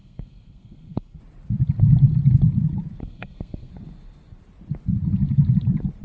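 Scuba diver breathing through a regulator underwater: two low, bubbling rumbles of exhaled air venting from the regulator exhaust, about three seconds apart, with quieter stretches and a few faint clicks between breaths.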